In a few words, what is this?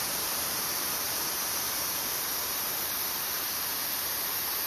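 compressed air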